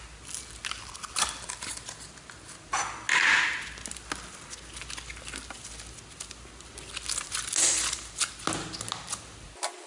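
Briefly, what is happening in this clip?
Sticky slime crackling and popping as it is pulled and squeezed out of small plastic tubs onto other slime, with irregular clicks and taps from the plastic containers.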